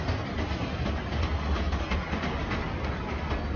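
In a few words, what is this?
passenger train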